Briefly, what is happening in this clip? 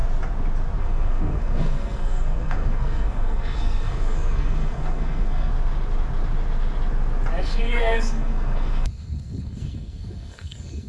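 A large 61-seat bus driving at highway speed, heard from inside the cabin: a loud, steady low rumble of engine and road noise, with light rattles and squeaks from the bus body.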